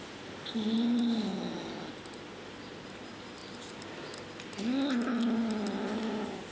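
A kitten growling twice, guarding a piece of shrimp: a short low growl about half a second in, then a longer one of about two seconds starting near four and a half seconds in.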